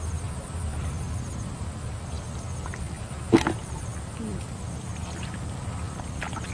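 Insects buzzing steadily at a high pitch with faint repeating chirps, over low sloshing of bare feet and hands moving through wet pond mud. One short sharp sound stands out about three seconds in.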